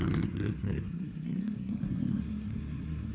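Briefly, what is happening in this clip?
Honda Africa Twin adventure motorcycle's twin-cylinder engine revving as it pulls away on a dirt trail, its pitch climbing through the gears. It fades.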